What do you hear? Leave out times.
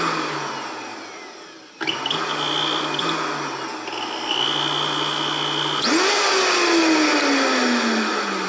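Vitamix Professional Series 200 blender motor run on the bare base with no jar, as a test after repair: a few clicks.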